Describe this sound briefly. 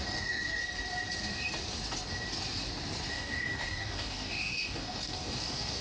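Alishan Forest Railway narrow-gauge train running through a curve, heard from a carriage window: a steady low rumble of wheels on rail with short high-pitched wheel squeals coming and going.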